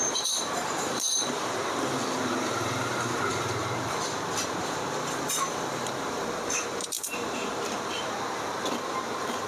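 Eating at a table: a metal spoon clinking on a ceramic plate and a toasted rice cracker being broken while clams are scooped onto it, with a few sharp clinks near the start and a quick cluster of clicks about six and a half seconds in. A steady background rumble runs underneath.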